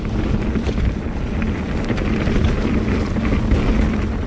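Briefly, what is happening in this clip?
Mountain bike riding a rough dirt trail: tyre noise and the rattle of the bike over the ground, with wind buffeting the action-camera microphone.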